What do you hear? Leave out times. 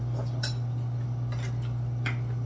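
Eating at a table: a few light, scattered clicks of chopsticks and a spoon against ceramic bowls and plates, over a steady low hum.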